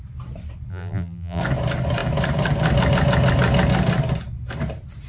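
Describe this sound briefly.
Industrial sewing machine stitching a foam-backed vinyl seat panel.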